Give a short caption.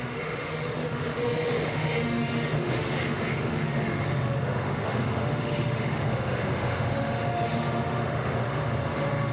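Freight train rolling past.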